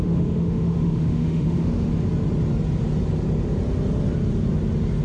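Off-road vehicle engine running steadily, heard from on board, a constant low drone with no revving.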